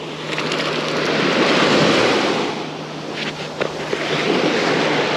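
Small waves breaking and washing up the sand at the shoreline, swelling twice.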